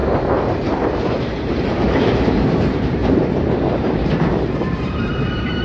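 Freight train of tank wagons rolling past at close range, its wheels on the rails making a steady noise. About four and a half seconds in, thin high squealing tones from the wheels start up.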